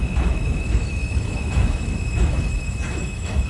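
R160A subway train rolling into the station and slowing. Its wheels clack over the rail joints at a little under twice a second, over a steady high-pitched whine, and a second, lower whine joins near the end.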